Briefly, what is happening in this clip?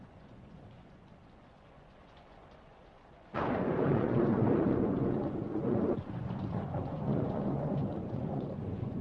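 Thunderstorm.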